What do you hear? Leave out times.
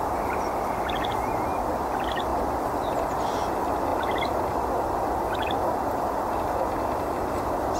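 Great grey shrike singing: a loose, spaced-out string of short high notes.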